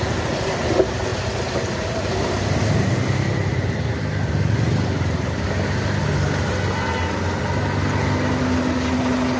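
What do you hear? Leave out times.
Motor vehicle engine running steadily as traffic moves slowly through a flooded street.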